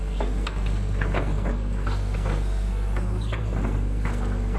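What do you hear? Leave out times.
Hydraulic excavator running steadily, heard from the cab, with a hydraulic whine that comes and goes as the boom and bucket move. Frequent short knocks and clanks come from the bucket working and levelling wet soil.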